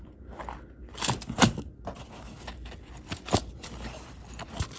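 A necklace being handled by hand: small metal clicks of the chain and pendant among light rustling, with the sharpest clicks at about a second in, about one and a half seconds in, and about three and a half seconds in.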